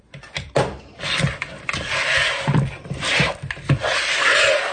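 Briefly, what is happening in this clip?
A silicone spatula scraping around a mixing bowl, tossing baked chicken wings in a sticky barbecue-honey sauce: repeated swishing strokes.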